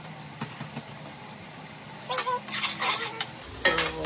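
Onions and bell peppers sautéing in butter in a pan, stirred with a utensil that clicks against the pan a few times.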